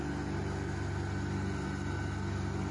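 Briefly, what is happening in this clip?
John Deere 2210 compact tractor's three-cylinder diesel engine running steadily under mowing load, its mid-mount 54C mower deck engaged. A steady high whine sits above the engine note.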